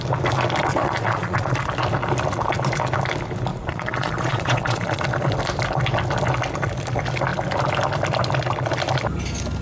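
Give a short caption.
Tofu-and-mushroom stew bubbling at a full boil in a stainless steel pot: a dense, irregular crackle of bursting bubbles over a low hum.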